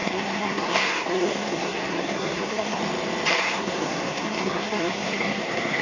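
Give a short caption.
Cam grinder's abrasive wheel grinding a lobe of a Ford FE solid roller camshaft: a hissing grind over the steady hum of the machine.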